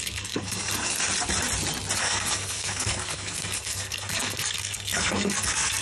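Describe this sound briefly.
A kitten scrabbling and pouncing among plastic-wrapped packages: irregular crinkling and rustling of plastic film, in clusters, over a low steady hum.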